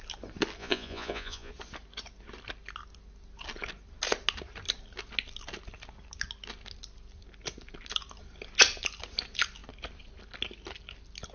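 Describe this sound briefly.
Close-miked chewing with irregular sharp crunches of candy-coated Smarties and cupcake topping, with wet mouth clicks.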